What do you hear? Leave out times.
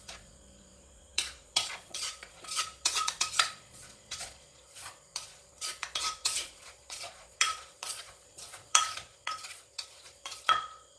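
Wooden pestle pounding shredded green mango in a clay mortar for som tam, each stroke a sharp knock with a short ring.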